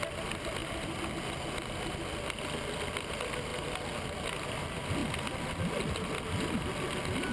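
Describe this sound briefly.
Motorcycle engine running at road speed, heard from the bike itself over a constant rush of wind and road noise.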